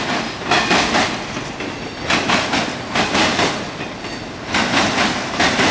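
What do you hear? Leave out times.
Freight train's autorack cars rolling past close by.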